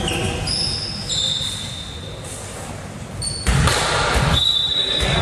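Volleyball hall between rallies: sneakers squeaking on the wooden court floor and a volleyball bouncing, with the hall getting suddenly louder about three and a half seconds in and a high squeak held for about a second just after.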